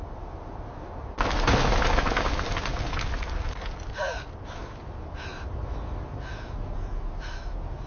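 A deep steady rumble underneath. About a second in comes a sudden loud crash of falling rubble with crackling debris, fading over a second or so. After it, short gasping breaths come about once a second.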